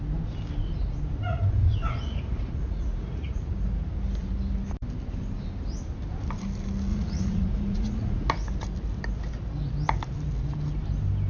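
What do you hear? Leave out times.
Scattered light clicks and taps of a spoon scraping blended kale paste out of a plastic chopper cup onto a ceramic plate.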